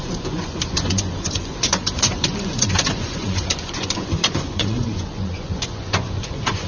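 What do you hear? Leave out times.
Hailstorm.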